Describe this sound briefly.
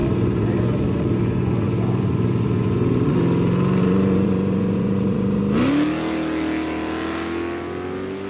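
Dodge Challenger's Hemi V8 at a drag strip start line, its revs held up and raised a little before launch.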